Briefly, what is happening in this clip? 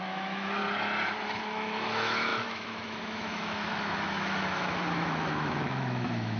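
BMW E30 race car engine and exhaust at hard throttle on a hill climb, its revs rising and falling through gear changes and corners.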